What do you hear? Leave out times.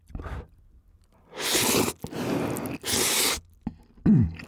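Close-miked eating of Buldak fire noodles.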